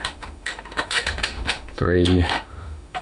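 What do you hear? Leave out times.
Plastic clicking and clattering from a Nerf Firefly shotgun's magazine tube and loading gate being worked by hand.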